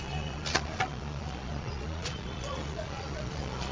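Steady low rumble of street traffic, with a few sharp metallic clicks as a steel mesh strainer lifting fried chicken knocks against the pot.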